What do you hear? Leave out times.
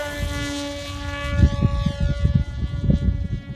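Electric RC flying wing's brushless motor and pusher propeller whining in flight.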